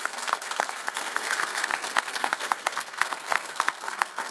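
A small crowd of people lined along a walkway, clapping and applauding steadily with many overlapping hand claps.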